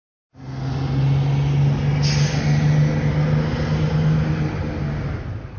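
Bus engine running with a steady low hum, starting about half a second in, with a short sharp burst of compressed-air hiss about two seconds in. The engine sound fades away over the last second.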